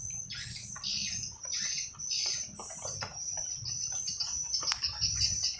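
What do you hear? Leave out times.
Dense, continuous high twittering of many edible-nest swiftlets.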